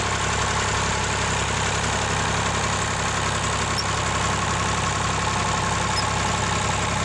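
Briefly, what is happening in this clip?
Massey Ferguson tractor engine running steadily at low speed while pulling a seed drill across tilled ground.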